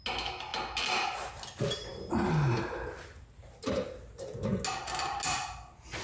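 Hand tools and steel suspension parts clinking and knocking as they are handled, a string of separate metallic clicks and taps with the sharpest near the end. A short falling groan-like tone sounds about two seconds in.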